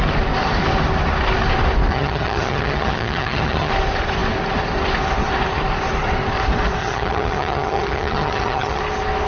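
Wind buffeting the microphone, a steady rumble, with a faint steady hum underneath.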